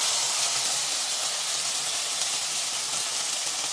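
Sliced onions and bolognese sauce sizzling in hot oil in a frying pan as they are sautéed, a steady hiss.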